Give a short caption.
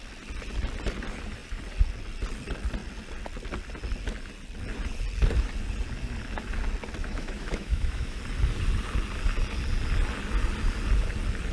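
Mountain bike riding over a dirt and rocky singletrack: tyres rolling on dirt and stones and the bike rattling over bumps, with a low rumble throughout.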